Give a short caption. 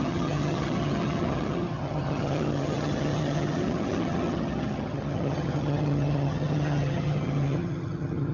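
Heavy diesel trucks driving past, their engines running loud and rising and falling in pitch as they pull along, over general traffic noise.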